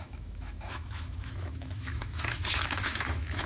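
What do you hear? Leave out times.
Paper pages of a picture book rustling under a small child's hands: soft brushing and taps on the page.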